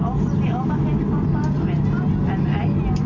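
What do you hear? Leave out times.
Steady low drone of a Boeing 737-800's cabin, its CFM56 engines running at taxi power as the jet taxis after landing, with a cabin crew announcement over the PA system.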